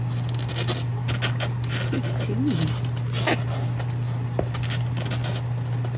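Kittens' claws scratching and scrabbling at a mesh pen wall and a cardboard scratcher, in irregular scrapes with a sharper click about three seconds in. A steady low hum runs underneath.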